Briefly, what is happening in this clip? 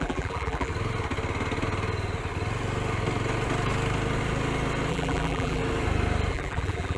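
Yezdi Scrambler's 334 cc single-cylinder engine running as the bike is ridden along a rough road and dirt trail.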